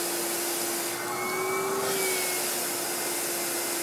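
Vacuum cleaner running steadily with its hose nozzle being drawn through a cat's fur: an even rush of air over a steady motor hum. From about a second in, the hiss dulls and the motor note rises slightly for about a second, then settles back.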